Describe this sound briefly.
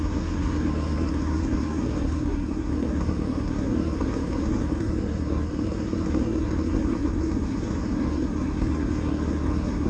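KTM 450 XC-F dirt bike's single-cylinder four-stroke engine running under way across sand.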